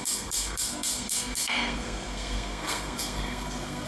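Gas stove's spark igniter clicking rapidly, about four sharp clicks a second, stopping about two seconds in, with two more single clicks a second later.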